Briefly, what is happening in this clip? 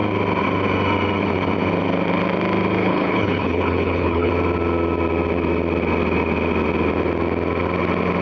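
Motorcycle engine running under way at road speed, its pitch shifting up and down several times with throttle and gear changes.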